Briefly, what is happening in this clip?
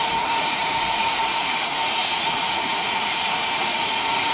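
Several F/A-18 Hornet jet engines (GE F404 turbofans) running at idle on the ramp: a loud, steady jet whine and rush with no change in pitch.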